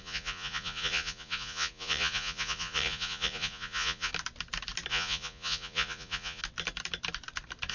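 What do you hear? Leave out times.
Royal Kludge RK96 mechanical keyboard with RK Yellow switches being typed on continuously at a quick, even pace: a dense stream of key clicks and clacks, with no pause.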